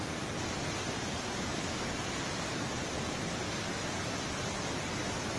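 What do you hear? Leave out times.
Floodwater rushing through the open gates of a river barrage: a loud, steady roar of churning water.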